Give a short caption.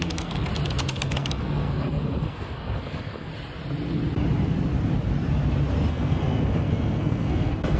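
Street traffic rumbling along with wind buffeting a phone microphone while walking outdoors.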